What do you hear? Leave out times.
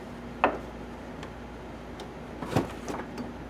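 Metal wiper linkage and motor assembly knocking against the car's cowl and body as it is worked out by hand.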